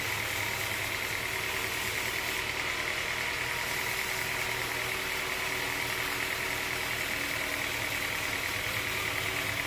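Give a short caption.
Band sawmill cutting lengthwise through a large mahogany log: the machine's steady running drone with a high, even whine from the blade in the wood.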